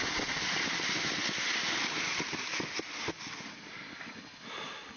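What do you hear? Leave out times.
Plastic slide-bob sliding fast over packed snow, a loud steady rushing scrape.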